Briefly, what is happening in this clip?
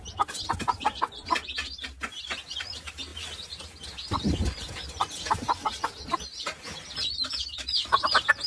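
Baby chicks peeping almost nonstop in high, rapid chirps, with an adult chicken clucking at times.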